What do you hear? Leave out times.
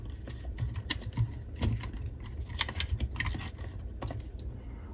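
Fingers pressing and tucking a tape-wrapped battery pack and its wires into a plastic lantern base: irregular small clicks, taps and rustles of handling.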